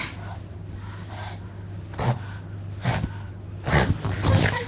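Pug snorting through its nose with a lint roller held in its mouth: a few short snorts about a second apart, then a louder, longer run of snorting as it shakes its head near the end.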